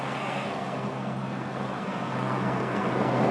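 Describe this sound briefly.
A line of road vehicles, cars, pickup trucks and coach buses, driving past close by one after another. About five passes swell and fade in turn, over a steady traffic hum.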